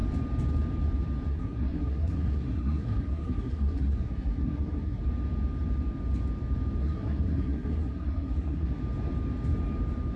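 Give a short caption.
Cabin running noise of a Comeng electric suburban train on the move.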